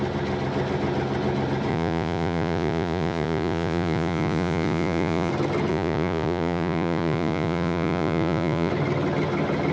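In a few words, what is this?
tractor engine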